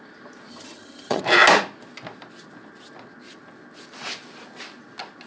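Bar clamps being handled on an oak panel glue-up: one loud sliding scrape, metal on wood, about a second in, followed by a few light clicks and knocks.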